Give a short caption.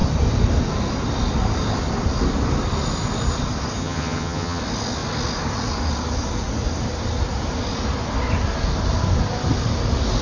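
Wind gusting over the microphone in an uneven low rumble, with insects chirping steadily in the background.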